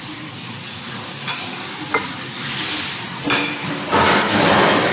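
Eating sounds at a table: cutlery clinks once against a plate with a short ring, then a louder noisy stretch of biting and chewing near the microphone about three and a half to four and a half seconds in.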